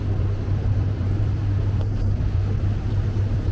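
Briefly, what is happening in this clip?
Steady low hum over a constant background rumble, unchanging throughout.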